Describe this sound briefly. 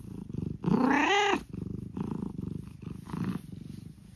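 Domestic cat purring steadily while being stroked, a low continuous rumble.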